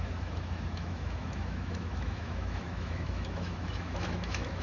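Steady low background hum, with a few faint metallic clicks from a wrench and terminal bolt as a charger lead is fastened to a lawnmower battery's positive post.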